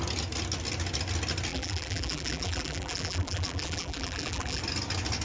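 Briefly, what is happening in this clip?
Drag race car engines idling steadily with a low rumble.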